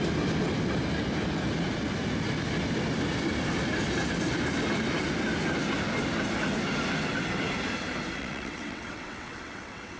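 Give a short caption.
Freight train passing at close range: a steady rumble and rattle of hopper and tank wagons rolling over the rail joints.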